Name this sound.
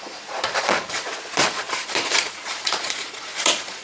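packaging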